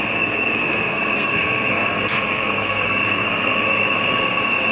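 Steady background hiss with a faint high whine held throughout, and one short click a little over two seconds in.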